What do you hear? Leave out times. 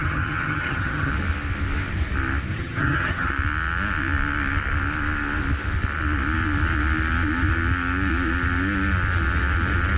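KTM SX-F 250 motocross bike's four-stroke single-cylinder engine racing hard. Its revs rise and fall.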